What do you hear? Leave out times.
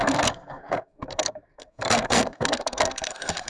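Irregular bursts of knocking, rattling and scraping close to the microphone: pantry items and the camera being handled while a kitchen cupboard is stocked, with short pauses between the bursts.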